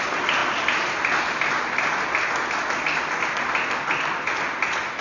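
Church congregation applauding after a shouted "hallelujah", with clapping that falls into a steady beat of about three claps a second.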